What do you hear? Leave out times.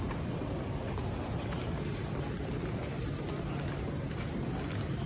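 Steady low rumble of wind noise on a handheld camera microphone while walking, over the general din of a crowded shopping arcade, with a few faint ticks.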